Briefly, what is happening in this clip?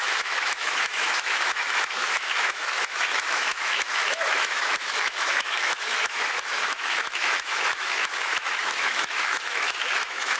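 Audience applause: many hands clapping steadily.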